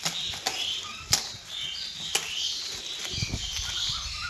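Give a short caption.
A bunch of long green leaves rustling and snapping as two goats pull and tear at them while feeding, with many sharp crackles.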